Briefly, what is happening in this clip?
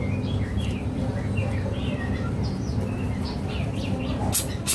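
Small birds chirping over and over over a steady low hum.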